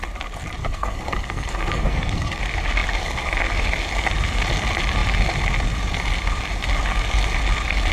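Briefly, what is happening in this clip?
Wheels rolling and crunching over a gravel road, with wind rumbling on the microphone.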